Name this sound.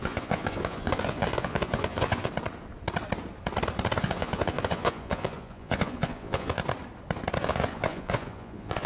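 fireworks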